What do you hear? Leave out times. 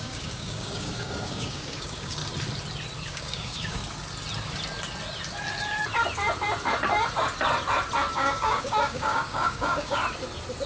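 Chickens clucking faintly.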